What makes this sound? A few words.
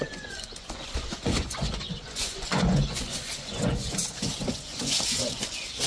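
farm animal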